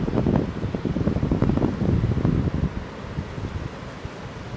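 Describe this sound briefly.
Ocean surf heard from shore with wind on the microphone.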